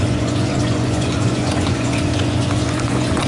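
Steady hum and watery bubbling of aquarium equipment running, with a few crinkles of a plastic fish bag being handled near the end.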